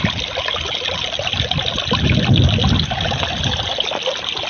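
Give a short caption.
Water trickling and splashing as thin jets leak from pinholes in a big water-filled plastic bag and muddy water pours from a plastic drum's outlet onto wet ground.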